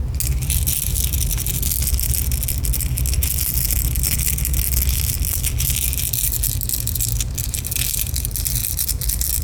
Sound effects > Objects / House appliances
moving nuts and bolts in hand
Shaking and rattling a bunch of nuts and bolts in a single hand. Recorded with Zoom H2.
screw, rattle, nut